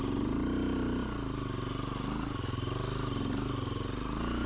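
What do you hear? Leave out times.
Enduro dirt bike engine running under changing throttle.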